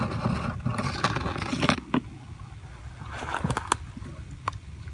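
Blackberry bramble leaves and stems rustling and crackling as a hand pushes through them, with a few sharp clicks.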